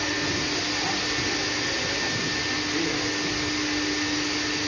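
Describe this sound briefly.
Disinfectant vapour booth's misting machine running continuously: a steady blowing hiss with a low hum and a higher whine held throughout.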